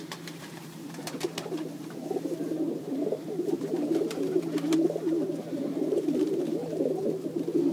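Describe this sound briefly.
A flock of Macedonian Dunek pigeons cooing continuously, many birds overlapping, with a few brief clicks.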